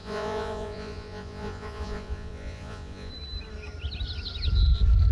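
A mason bee's wings buzzing as it takes off from a drilled wooden nesting block: a short pitched buzz just after the start that fades over a second or two. About five seconds in, a low rumble is the loudest sound, with faint high chirps over it.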